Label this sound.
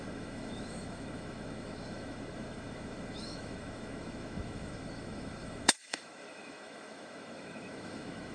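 vehicle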